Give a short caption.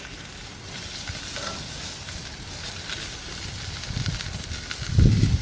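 Steaks sizzling steadily on a hot cast-iron grill pan over a gas grill, with a few sharp clicks of metal tongs against the meat and pan.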